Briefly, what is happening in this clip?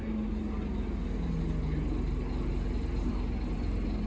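Cabin sound of a Scania K230UB city bus under way: a steady low rumble from its Scania DC9 five-cylinder diesel and driveline, with road noise.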